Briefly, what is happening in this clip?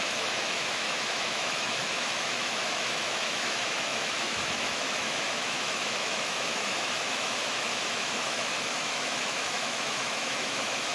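Shallow stream rushing steadily over rocks and small cascades.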